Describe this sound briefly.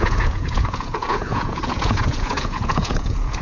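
Cross-country mountain bike descending a rough dirt-and-rock trail at speed: wind buffeting the action camera's microphone, with tyres rolling over dirt and rock and a steady run of knocks and rattles from the bike.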